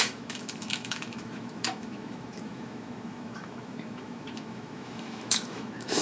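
Boiled crawfish shells cracking and snapping as they are peeled by hand, a few sharp clicks spread out over a low steady hum, then a longer wet slurp near the end as the juice is sucked out.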